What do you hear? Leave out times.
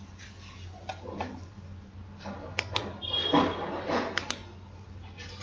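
A few sharp computer mouse clicks amid soft rustling, over a steady low hum.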